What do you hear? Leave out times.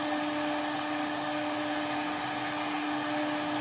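CNC router spindle running at speed while its bit cuts grooves into an MDF sheet: a steady whine over the hiss of cutting.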